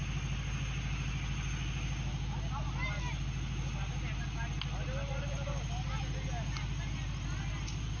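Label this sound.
engine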